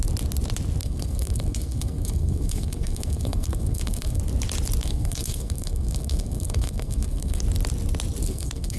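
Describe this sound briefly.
Wood fire burning in a fireplace: logs crackling with many sharp, irregular pops and snaps over a steady low rumble of the flames.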